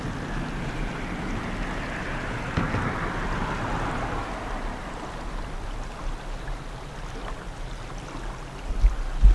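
Fast-flowing river water rushing past a sandy bank as a steady noise, with wind buffeting the microphone in a constant low rumble and two heavy gusts near the end. A whoosh that falls in pitch passes about two to four seconds in.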